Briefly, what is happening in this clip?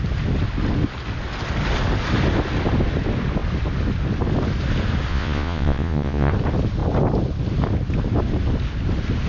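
Wind buffeting the microphone in a steady, gusty rumble, over choppy water washing against shore rocks.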